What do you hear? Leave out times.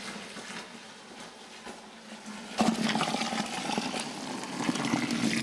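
Cold water poured from a plastic jug into a plastic fermenting bucket of wort, splashing and foaming, topping the wort up to volume.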